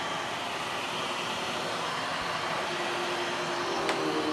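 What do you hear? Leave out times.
Hushtone upright vacuum cleaner running on its low power setting, pushed back and forth over olefin carpet.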